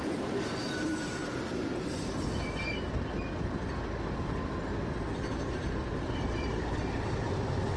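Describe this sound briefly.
English Electric Di class diesel-electric locomotive running past slowly, its diesel engine running steadily.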